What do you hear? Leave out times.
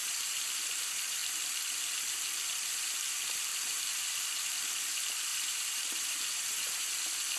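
Water running steadily from a tap into a sink, an even rushing noise that starts abruptly and holds without change.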